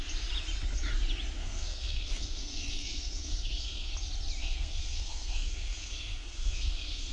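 A dawn chorus: many songbirds chirping and singing at once, with a steady low rumble underneath.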